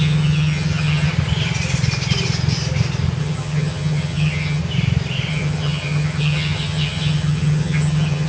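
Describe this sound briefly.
Outdoor ambience: a steady low rumble with many faint, scattered bird chirps above it.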